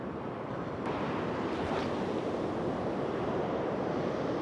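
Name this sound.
ocean waves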